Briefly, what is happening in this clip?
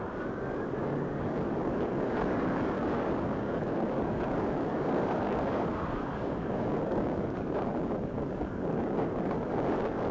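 Loud, steady rush of wind buffeting a head-worn camera's microphone while riding a bicycle along a road, mixed with road and traffic noise.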